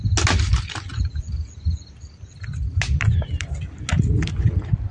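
Insects chirping in short, evenly repeated trills through the first half, over scattered sharp cracks and clicks and a low rumble.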